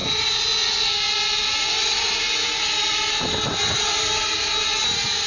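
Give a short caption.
DJI Spark quadcopter hovering low, its propellers giving a steady high-pitched whine that wavers slightly in pitch.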